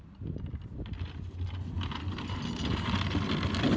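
Wind buffeting the microphone. From about halfway in, a wheeled plastic trash can with a person in it rolls down a concrete sidewalk, a rough rolling rumble and rattle that grows louder toward the end.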